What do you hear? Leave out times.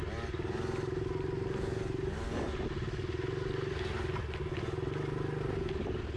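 Honda 70 motorcycle's small single-cylinder four-stroke engine running under way.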